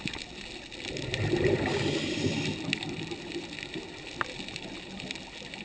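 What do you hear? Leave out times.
Scuba regulator breathing heard underwater.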